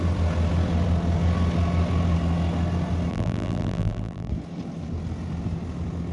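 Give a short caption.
Kubota rice combine harvester's diesel engine running steadily under load while it cuts and threshes rice: a loud, deep, even drone.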